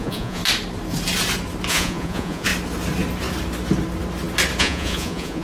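Paper rustling and crinkling as a greeting card and its envelope are handled, with a few sharp clicks and snaps, the loudest about half a second in and two close together about four and a half seconds in. A low steady hum runs underneath.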